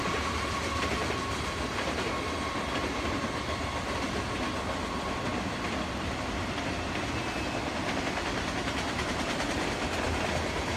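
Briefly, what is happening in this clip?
Freight train rolling past: the steady rumble and clatter of its cars on the rails.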